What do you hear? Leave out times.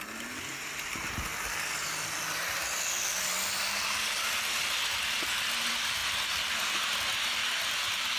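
HO-scale Lima model diesel locomotive (DSB Class MZ) and its passenger cars running on the layout's track.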